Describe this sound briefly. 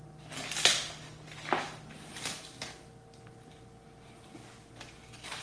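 Handling noise: a few short rustles and knocks.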